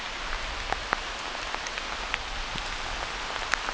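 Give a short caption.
Steady rain falling, an even hiss with scattered sharp ticks of single drops landing close by.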